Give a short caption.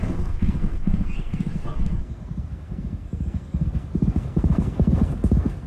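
Hoofbeats of a galloping racehorse, a rapid drumming of hooves.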